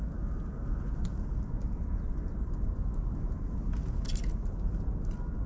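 Outdoor winter ambience: a steady low rumble, with a few short, high-pitched calls from tits around a bird feeder, the clearest about four seconds in.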